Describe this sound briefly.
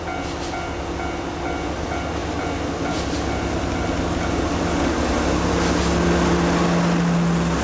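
DD51 diesel-hydraulic locomotive.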